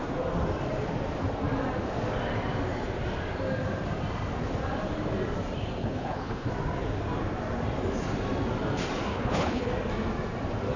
Soundscapes > Urban
AMBPubl Mall GILLE DARMSTADT Rode BFormat 8.31 4-48-24
Ambisonics Field Recording converted to B-Format. Information about Microphone and Recording Location in the title.
3D, ambisonics, ambience, spatial